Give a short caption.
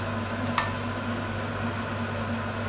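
Steady low machine hum of a kitchen appliance.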